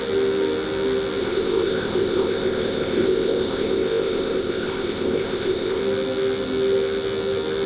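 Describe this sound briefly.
Electric tattoo machine running with a steady buzz while in use on skin.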